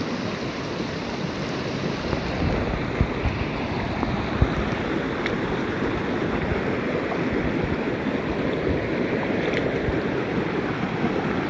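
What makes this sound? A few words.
stream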